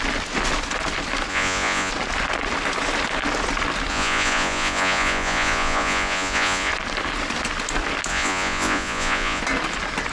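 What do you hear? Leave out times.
Mountain bike rolling over a dirt trail, with tyres crunching and the chain and frame rattling in quick irregular clicks.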